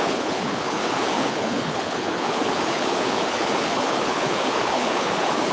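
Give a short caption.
Small mountain waterfall rushing steadily, a constant even hiss of falling water.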